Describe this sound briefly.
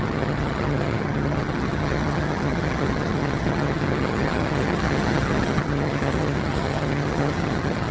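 Wind rushing over the onboard camera's microphone on an RC glider in flight: a loud, steady rush of noise that rises and falls a little with the airspeed.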